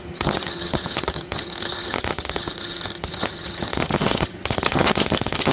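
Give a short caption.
A steady hiss and hum.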